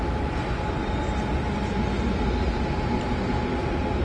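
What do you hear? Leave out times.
Train running in a railway station: a steady rumble with a thin steady whine held above it.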